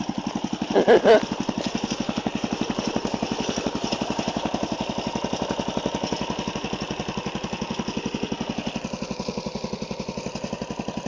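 Small engine of a homemade go-kart running steadily with an even pulsing beat. Two short, loud bursts come about half a second in.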